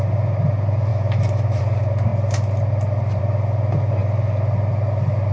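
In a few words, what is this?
hum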